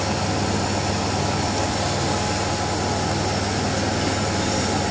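A steady hum and hiss from a running motor, even and unchanging, with a faint low drone under it.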